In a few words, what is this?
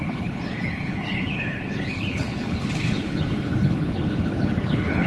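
birds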